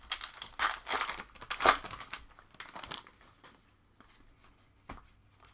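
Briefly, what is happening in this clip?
Trading card pack wrapper being torn open and crinkled.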